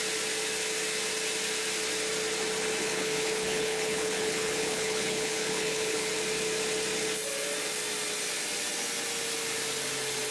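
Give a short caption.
A large band sawmill's blade cutting lengthwise through a huge mahogany log, a steady loud sawing hiss and whine.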